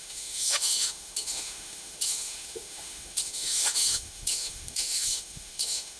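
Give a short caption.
Sliced onions sizzling in oil in a black kadai (wok), stirred with a spatula, which gives repeated bursts of hiss with scrapes and clicks against the metal pan.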